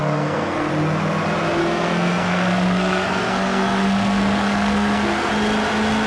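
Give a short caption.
L5P Duramax 6.6-litre V8 turbodiesel with an S369SXE turbo kit, pulling hard on a chassis dyno.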